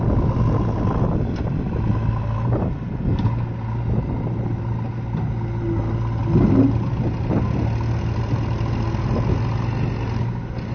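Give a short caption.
Diesel engines of a JCB backhoe loader and a farm tractor running steadily under load as the backhoe's bucket pushes a loaded tractor-trolley through soft mud.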